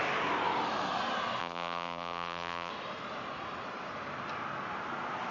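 Passing vehicle noise, a steady rushing sound that is loudest at the start and slowly fades.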